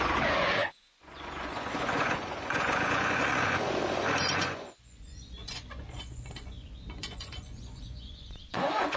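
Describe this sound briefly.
Steady engine-like running of a miniature model tractor.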